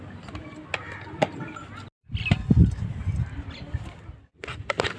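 Scattered light clicks and knocks of kitchen utensils and bowls being handled, with a few faint bird chirps.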